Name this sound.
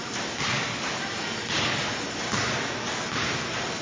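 softball catch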